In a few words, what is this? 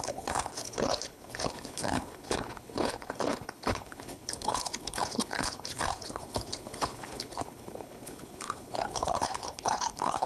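ice crunching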